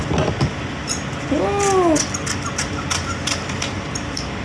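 Construction paper being handled: scattered light clicks and taps of paper. About one and a half seconds in, a brief hummed voice sound rises and falls.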